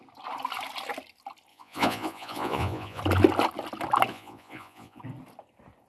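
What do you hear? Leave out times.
Peeled cassava roots being rubbed and washed by hand in a bucket of water: sloshing, splashing and dripping in bouts.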